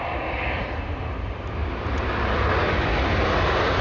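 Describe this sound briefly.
Jet engines of a Delta Boeing 737 landing and rolling out on the runway.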